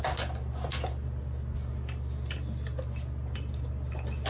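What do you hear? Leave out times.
Toy kitchen cookware and utensils clinking and tapping in irregular short knocks.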